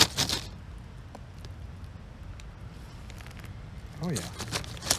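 A crinkly potato-chip bag rustling as a hand reaches in for chips, with a few sharp crackles at the start and again near the end.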